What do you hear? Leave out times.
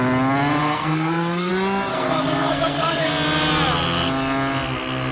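Kawasaki KX100 two-stroke dirt bike engine running under throttle, its pitch gliding up and down and stepping several times as the revs change.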